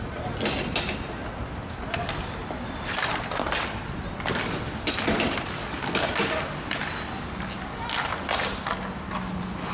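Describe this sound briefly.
Inline roller hockey in play: irregular sharp clacks and knocks of sticks and puck against the rink floor and boards, with skate wheels rolling on the surface. Voices call out in the background.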